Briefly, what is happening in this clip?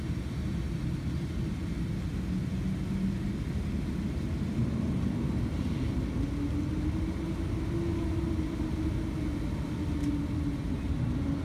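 Steady low cabin rumble of a Boeing 787-10 taxiing on the ground, its GEnx engines at idle.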